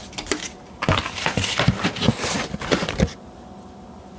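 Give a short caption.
Metal fork scraping and tapping against an aluminium foil pan while eating.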